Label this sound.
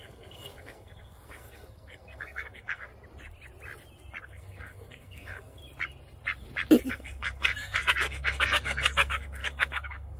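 duck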